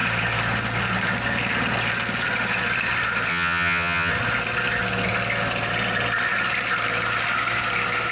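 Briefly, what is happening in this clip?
Skid-steer loader engine running steadily under load, driving a bush mulcher head through dry brush.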